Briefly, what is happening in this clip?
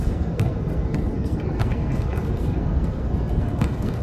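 A basketball bouncing on an outdoor hard court during a pickup game: scattered short knocks over a steady low rumble.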